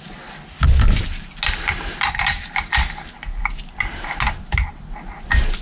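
Irregular metal clicks and clinks as a steel rod is worked in the pinion socket of a three-jaw lathe chuck to free a stiff pinion gear, with a sharp click at the start.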